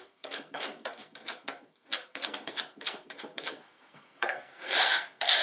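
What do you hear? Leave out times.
Steel card scraper scraping brittle old shellac finish off a turned wooden cabinet leg.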